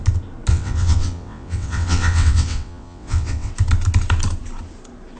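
Typing on a computer keyboard: quick clusters of key clicks as a terminal command is entered, stopping about four seconds in.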